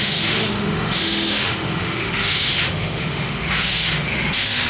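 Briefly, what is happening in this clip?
Birds calling.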